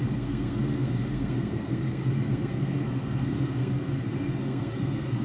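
Steady low machine hum with a few faint constant tones over it, unchanging throughout.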